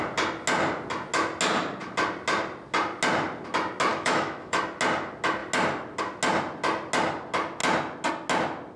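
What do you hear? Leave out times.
Body hammer striking a car's sheet-metal fender panel to shape it. It starts with a handful of scattered blows.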